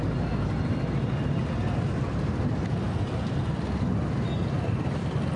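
Steady street traffic noise: a continuous low hum of motor vehicles with no single event standing out.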